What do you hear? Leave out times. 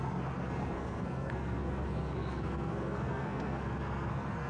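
Steady low outdoor rumble of wind buffeting the microphone, with a few faint clicks.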